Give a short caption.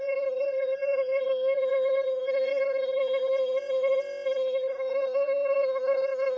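ASC T-121 outdoor warning siren sounding a steady tone at one unchanging pitch, loud and without a rise or fall.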